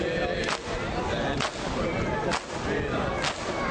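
A crowd of men performing matam, striking their bare chests with their open hands in unison. There are four loud, sharp slaps, evenly spaced a little under a second apart, over men's voices chanting a mourning lament.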